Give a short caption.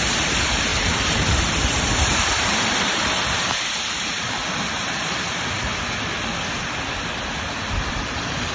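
Steady rushing noise of floodwater running across a street, mixed with rain. Low gusts of wind buffet the microphone a few times.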